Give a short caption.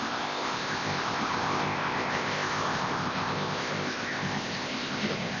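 Steady road traffic noise with a low hum underneath.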